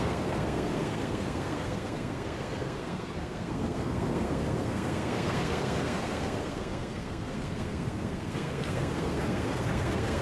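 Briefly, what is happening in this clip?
Ocean surf.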